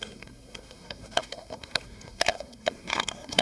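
A run of irregular sharp clicks and knocks that grows busier about halfway through.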